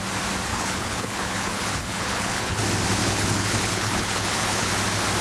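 Wind rushing over the microphone and water rushing past a moving boat, over the steady low drone of the boat's engine, which grows louder about halfway through.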